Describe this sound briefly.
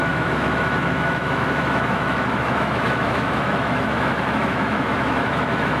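Komatsu bulldozer's diesel engine running steadily while its blade pushes soil, heard close up from the operator's seat.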